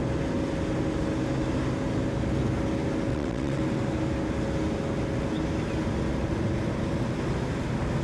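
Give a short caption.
Steady marine engine drone, a low hum of several tones over a broad rushing noise.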